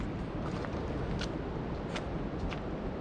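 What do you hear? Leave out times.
Footsteps on gravel and loose stones at a creek's edge: irregular crunches and clicks over a steady rushing noise.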